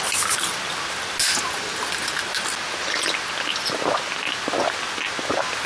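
Close-up crunching and chewing of a thin, crisp snack: irregular small crackles, with one sharp click about one and a half seconds in.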